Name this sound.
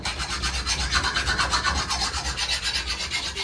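scraping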